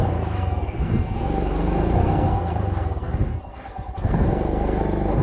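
Royal Enfield Himalayan's single-cylinder engine revving repeatedly in surges as the bike labours on a loose, rocky climb, easing off about three seconds in and then revving again.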